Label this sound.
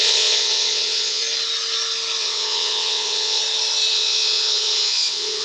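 electric drill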